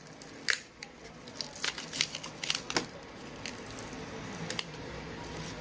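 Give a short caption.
Sharp clicks and crackles of plastic as the battery of an opened Huawei P30 Lite is handled and its adhesive pull-tab strip is peeled out from under it, over a steady low hum.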